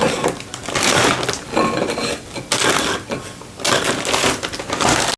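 Plastic zip-lock bag crinkling as digestive biscuits are dropped into it, with light clicks of biscuits against a ceramic bowl. The sound cuts off abruptly near the end.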